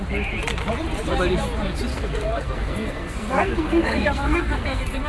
kottbusser damm, trouble - man fighting with police
27.09.2008 16:45
kottbusser damm after skater marathon, huge traffic chaos, two drivers obviously just have had a fight, one is attacking a policemen, which causes him trouble...
27 September, 16:45